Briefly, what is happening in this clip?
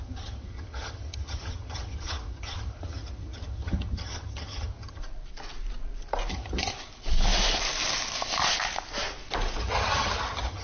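Hand work filling cardboard egg-carton seed cells with potting soil from foam cups: soil scraping and spilling, cups and cardboard rustling and crinkling, in many small scrapes and clicks.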